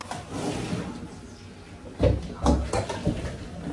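Kitchen handling noises: a soft hiss in the first second or so, then three short knocks and thumps of containers or utensils set down on the counter.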